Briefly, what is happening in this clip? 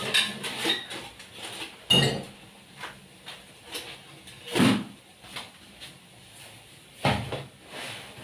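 Kitchen dishes and utensils clinking and knocking.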